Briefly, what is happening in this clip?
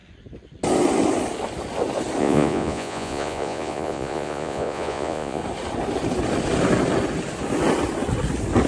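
Wind rushing over the microphone mixed with the scraping hiss of sliding down a packed-snow run, swelling and easing unevenly.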